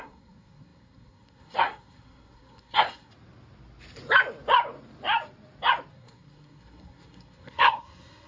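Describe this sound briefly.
Puppy barking in short yaps while at play, about a dozen barks in scattered clusters.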